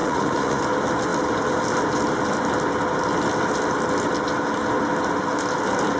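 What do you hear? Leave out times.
Steady mechanical hum, unchanging throughout, with several held tones over a noisy wash, like a motor or fan running.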